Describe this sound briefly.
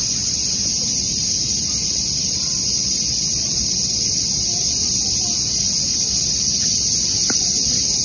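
Steady high-pitched chorus of insects, with three short sharp clicks.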